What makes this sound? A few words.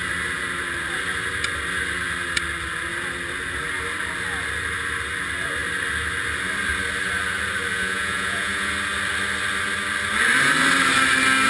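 snowmobile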